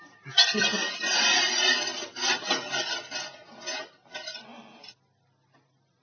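Metallic clanking and rattling of a steel axle stand and trolley jack being set under a raised car, stopping about four and a half seconds in.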